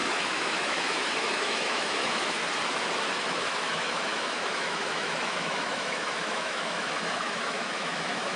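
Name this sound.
aquarium water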